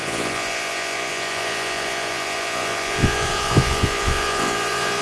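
Electric hand mixer running steadily at a constant speed, its beaters whipping egg whites and sugar into a stiff foam in a glass bowl. There are a few brief knocks about three to four seconds in.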